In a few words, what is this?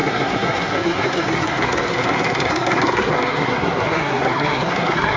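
tractor engine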